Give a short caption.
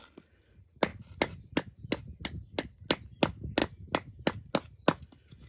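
A ceramic kitchen knife being driven into hard wood, blow after blow.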